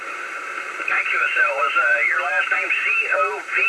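A CB radio's speaker receiving a lower-sideband signal. A steady hiss comes in suddenly just after the start, and from about a second in a distant operator's thin, band-limited voice rides on top of it.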